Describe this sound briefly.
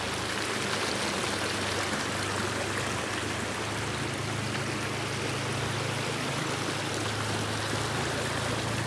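Steady rushing of water, with a low steady hum underneath.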